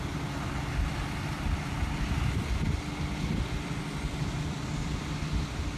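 Concrete mixer truck's diesel engine running steadily at a foundation pour, a constant low hum.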